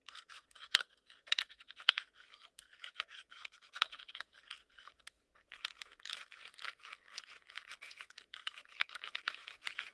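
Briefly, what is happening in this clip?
Plastic makeup compacts handled and scratched over a glass dish: scattered clicks and scratching.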